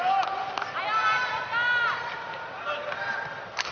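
Badminton rally: rackets striking the shuttlecock in a few sharp clicks, with short high squeaks from players' shoes on the court about a second in.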